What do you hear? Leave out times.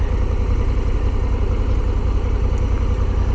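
Honda Africa Twin 1100 parallel-twin motorcycle engine idling steadily with a low, even rumble while the bike stands still.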